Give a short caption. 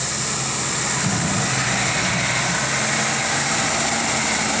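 Toyota Land Cruiser 80 Series 4.2-litre turbo-diesel engine labouring under load as the truck crawls up a deep rutted track. The revs surge and ease off several times.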